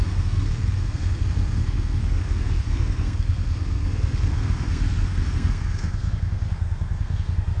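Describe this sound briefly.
Large touring motorcycle engine idling steadily, a low even rumble.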